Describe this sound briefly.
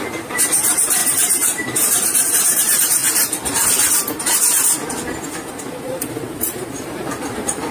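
Hacksaw cutting through a pipe at a washbasin fitting, in several runs of rapid rasping strokes with short pauses between.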